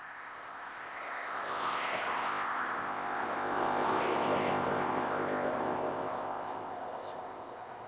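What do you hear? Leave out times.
A road vehicle passing close by.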